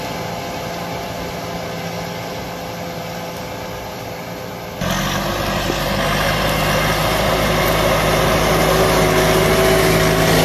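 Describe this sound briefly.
Landini Rex 4 GT 80 tractor's diesel engine running steadily while pulling a mounted plough.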